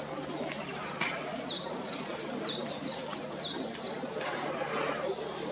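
A small songbird singing a run of about ten short, high notes, each sliding downward, at roughly three a second, over steady outdoor background noise.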